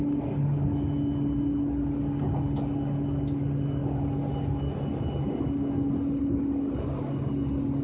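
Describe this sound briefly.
Seibu 2000 series electric train running at speed: a steady motor and gear hum with a couple of held tones over the rumble of wheels on rail.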